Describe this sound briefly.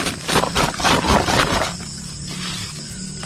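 Insects buzzing steadily throughout.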